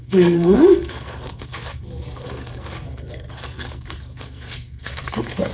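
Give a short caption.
Scissors snipping through painted paper, a run of short cuts with the rustle of the sheet being turned.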